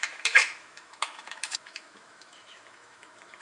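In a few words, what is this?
plastic wrapper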